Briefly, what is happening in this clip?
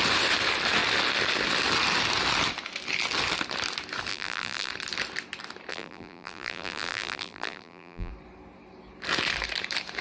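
Clear plastic bag and the plastic wrappers of the butter mamon inside crinkling as they are handled and opened.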